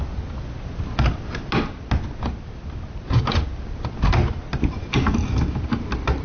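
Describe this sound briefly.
Irregular light clicks and taps, two dozen or so spread unevenly, as a Dell Inspiron 1501's heatsink-and-fan cooler is handled and seated back onto the motherboard over the processor and graphics chip.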